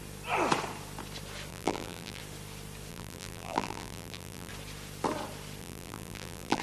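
Tennis racquets striking the ball back and forth in a baseline rally on a clay court: five sharp hits about a second and a half apart.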